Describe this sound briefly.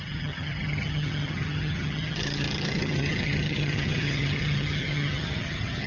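A motor vehicle's engine running amid outdoor noise.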